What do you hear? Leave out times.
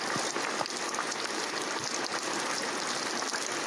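Steady rain falling into puddles and onto wet ground.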